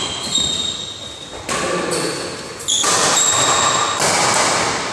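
Badminton rally: rackets striking the shuttlecock about once every second or so, five strokes, each with a sharp crack and a high ringing note that echoes through the large hall.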